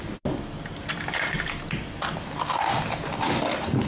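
Crisp, irregular crunching of a person chewing sugar-frosted purple sweets, close to the microphone; it grows denser and louder from about a second in.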